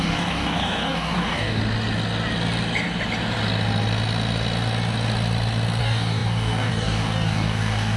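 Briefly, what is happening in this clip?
Diesel farm tractor engines running steadily.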